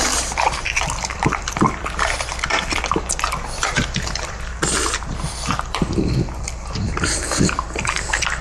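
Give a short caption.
A French bulldog making wet mouth sounds, an irregular run of small clicks as it licks and chews.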